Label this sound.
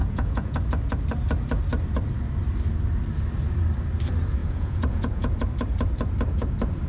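cleaver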